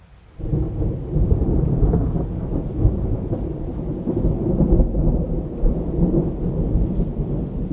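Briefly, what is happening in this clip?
Thunder.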